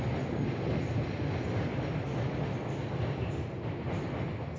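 Loud, steady low rumble of outdoor city noise, easing off a little toward the end.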